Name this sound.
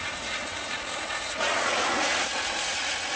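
power tool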